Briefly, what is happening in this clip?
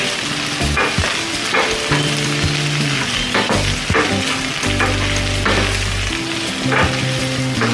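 Crumbled tofu and diced vegetables sizzling in a nonstick frying pan while a spatula stirs and scrapes, giving a steady frying hiss broken by frequent sharp clicks and taps of the spatula against the pan.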